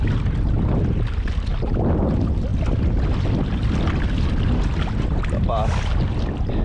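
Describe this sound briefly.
Wind buffeting the microphone in a steady low rumble, with water sloshing and splashing as feet wade through shallow seawater.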